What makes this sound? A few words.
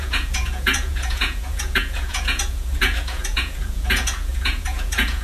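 clock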